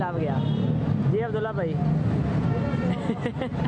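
Voices talking in short bursts over a steady low hum.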